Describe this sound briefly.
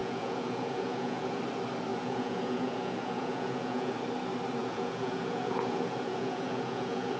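Steady whir and hum of an air conditioner's fan, unchanging throughout.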